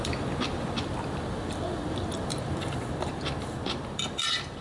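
Metal fork clicking and scraping against a cast iron skillet and pieces of chop steak, in scattered light clicks, with a louder ringing clink about four and a half seconds in.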